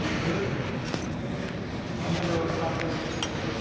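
A few light metallic clicks as a ratchet is handled and fitted onto a truck clutch's adjusting bolt, over steady background noise.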